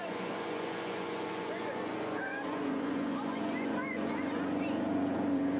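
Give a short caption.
A tank's engine running loud and steady as the tank drives.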